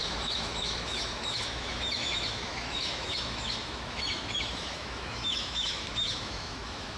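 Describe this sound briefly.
Small birds chirping.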